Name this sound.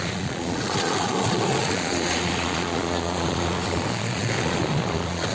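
sea waves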